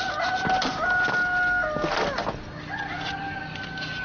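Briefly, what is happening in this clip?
Chickens on a farm.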